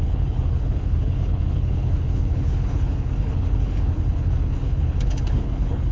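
Steady low rumble of semi-truck diesel engines, heard from inside a truck cab.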